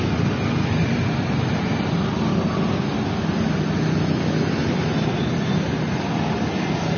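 Steady road-traffic noise: a continuous low engine drone from passing vehicles, with no single event standing out.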